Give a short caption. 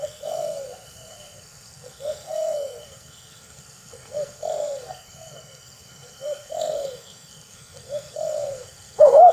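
Spotted doves calling back and forth.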